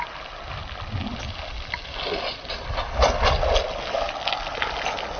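Water jetting from a hose and spattering onto a freshly poured concrete slab that is being wet down to cure. The slab is covered with burlap and its rebar is sticking up. A steady rush with scattered splashes, busiest about two and a half seconds in.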